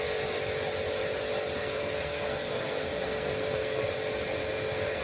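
Clif Max domestic electric car washer (pressure washer) running under pressure, a steady motor-pump hum with the hiss of its water jet spraying from the gun.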